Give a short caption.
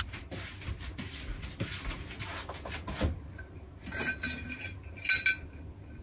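Glass clip-top storage jars being handled and wiped dry: scattered glass clinks and knocks, with their wire clasps rattling.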